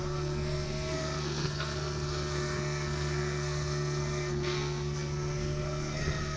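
Kubota U55-4 mini excavator's diesel engine running steadily, with a whine that rises and falls in pitch from the hydraulics driving an MTL XC5 brush cutter.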